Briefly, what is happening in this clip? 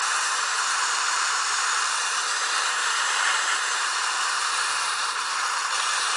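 Hose-fed gas torch burning steadily as its flame chars the surface of carved wood.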